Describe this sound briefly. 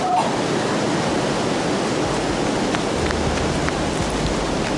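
Steady rush of a woodland stream's running water.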